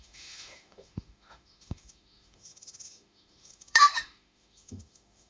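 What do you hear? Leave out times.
Birds chirping in the background over the scattered clicks, scrapes and rustles of hand work: a knife paring peel off potatoes over a plastic bag.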